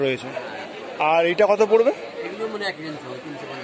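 Speech: people talking, with chatter behind.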